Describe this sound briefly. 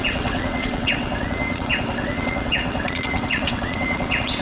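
Outdoor ambience.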